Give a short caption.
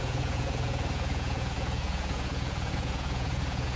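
Band sawmill running steadily while its blade cuts lengthwise through a large albasia log: a continuous mechanical drone with a constant cutting hiss.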